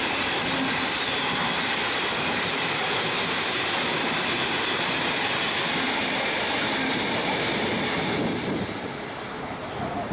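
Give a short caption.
A freight train's hopper wagons rolling past on the track: a steady rumble and clatter of steel wheels on the rails.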